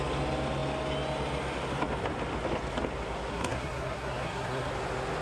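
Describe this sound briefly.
Volvo wheel loader's diesel engine running steadily under work, its pitch rising and falling again and again.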